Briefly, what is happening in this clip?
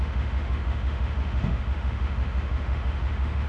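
12-valve Cummins inline-six diesel in a Ford F-350 starting cold at about 10 degrees with no intake heater.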